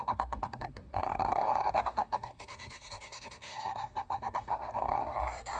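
Felt-tip marker scratching across paper in quick back-and-forth strokes, colouring in a patch. The strokes are loudest in a stretch starting about a second in.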